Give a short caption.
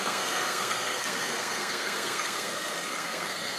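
Model railway trains running on the track: a steady hum of small electric motors and wheels rolling on the rails.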